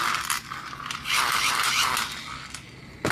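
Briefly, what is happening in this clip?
Small plastic toy gun's trigger mechanism ratcheting.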